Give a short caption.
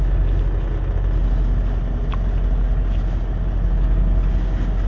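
Semi truck's diesel engine idling: a steady low hum heard inside the cab, with a few light clicks over it.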